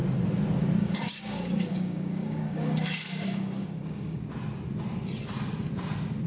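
Long stainless steel strips clanking and clinking as they are handled and set down on a concrete floor, followed by a run of quick metallic taps at a small anvil stake, over a steady low hum.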